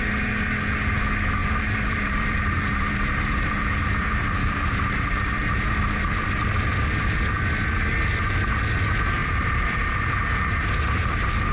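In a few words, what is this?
snowmobile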